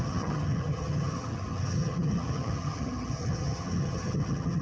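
Hyundai crawler excavator's diesel engine running as it digs soil, with a thin steady whine from about half a second in. Gusts of wind buffet the microphone.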